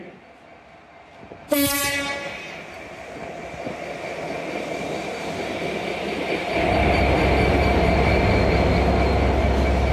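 Class 66 diesel locomotive giving one short horn blast about one and a half seconds in as it approaches, then the noise of the locomotive building as it draws alongside. From about six and a half seconds in there is a loud, steady low rumble of empty container flat wagons rolling past.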